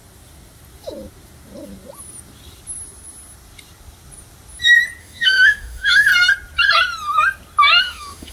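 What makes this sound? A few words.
puppy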